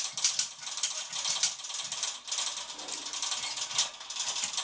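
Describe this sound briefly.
Hand-operated hoist ratcheting and its chain rattling while it lifts an outboard motor.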